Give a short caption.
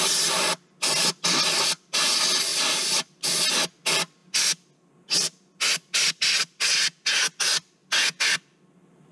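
Compressed-air blow gun with a long nozzle blowing out the mini excavator's swing motor mounting bore.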